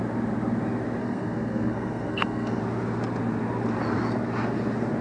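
Steady low mechanical hum at an even level, with one sharp click about two and a half seconds in.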